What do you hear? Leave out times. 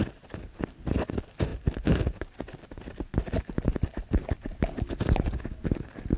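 Fingers tapping and scratching on a white cloud-shaped prop held right at a microphone: a rapid, irregular stream of close-up taps and scrapes.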